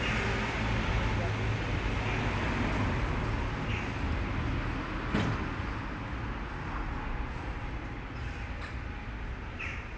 Paviljoensgracht Den Haag, Netherlands - Evening traffic
Cars, bikes, voices, birds moving along the "gracht" Binaural Soundman mics.
Zuid-Holland, Nederland